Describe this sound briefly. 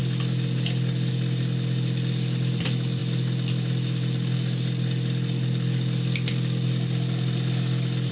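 A steady, low mechanical hum from a running motor, unchanging throughout.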